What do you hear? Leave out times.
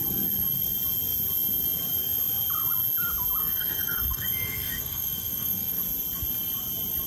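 Outdoor rural ambience: birds chirping in short scattered calls over a steady high-pitched drone of insects.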